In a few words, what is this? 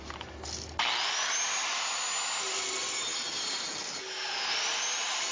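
angle grinder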